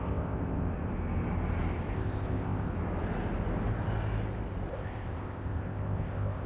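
Road traffic passing close by: a steady mix of engine and tyre noise, with a low engine hum that shifts as different vehicles go past.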